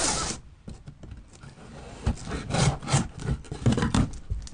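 Knife blade slitting the packing tape on a cardboard box: a short loud rasp at the start, then scraping and small knocks as the blade runs along the seam and the cardboard rubs.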